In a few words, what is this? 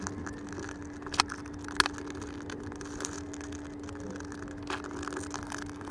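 handling noise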